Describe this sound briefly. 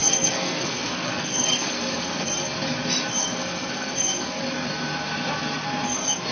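Electric band saw running steadily, its blade cutting through a skipjack tuna's body and backbone with a steady whine, broken by several short, harsher bursts as the blade bites through.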